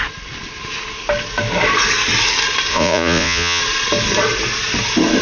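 Chicken, tomatoes and spices sizzling in hot oil in a clay handi while a wooden spatula stirs and scrapes against the pot over high heat. The sizzle grows louder about one and a half seconds in as the stirring gets going, with scrapes every second or so.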